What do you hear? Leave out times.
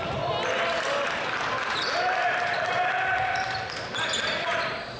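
Live game sound from a basketball gym: players and spectators talking and calling out, with a basketball bouncing on the court. The sound echoes in the large hall.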